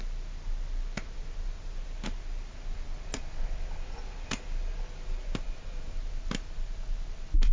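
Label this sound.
ticking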